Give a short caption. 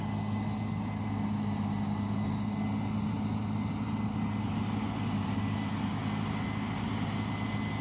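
Case IH 7120 combine harvesting corn: its engine and threshing machinery run steadily and loudly at close range.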